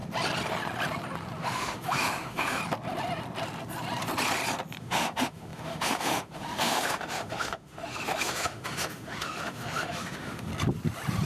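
Axial SCX10 Deadbolt 1/10-scale electric RC crawler's motor and gears whirring in short, uneven stop-start bursts as it crawls over snow-dusted rocks.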